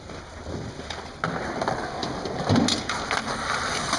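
Skateboard wheels rolling on concrete, the rolling noise building as the board comes closer, with a few clicks, a dull thump partway through, and a sharp clack near the end as the board reaches the metal-edged ledge.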